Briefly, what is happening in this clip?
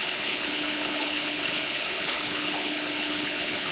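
Ruinuo CNC router machining a wooden panel: a steady spindle whine over cutting and dust-extraction noise.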